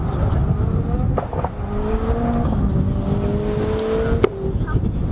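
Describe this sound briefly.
Car engine revving hard again and again, its pitch rising and falling, with tyres screeching and spinning as the car drifts in tight donuts.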